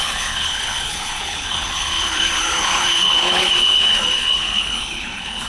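Electric RC helicopter (Fly Wing FW450L-V3) flying a low pass: its rotor and motor whine grows louder, peaks about three seconds in, then fades as it moves away, the pitch bending as it goes by.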